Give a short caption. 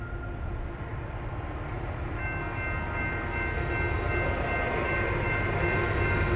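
Slow, heavily loaded coal train led by GE diesel-electric locomotives approaching, its low engine rumble growing steadily louder.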